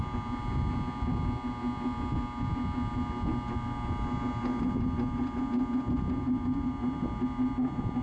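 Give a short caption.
Electric boat lift motor and gearbox running steadily with a humming drone, winding in the steel cable to raise the boat.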